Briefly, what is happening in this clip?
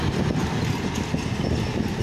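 Bicycle rolling along a paved road, heard from the handlebars: a steady rumble from the tyres and frame with small rattles and clicks.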